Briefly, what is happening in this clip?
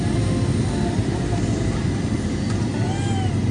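Airliner cabin noise on the descent to landing: a steady, loud rumble of engines and rushing air, with faint voices in the background.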